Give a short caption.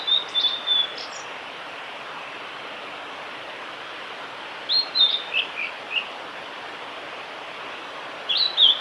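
Male blue-and-white flycatcher singing.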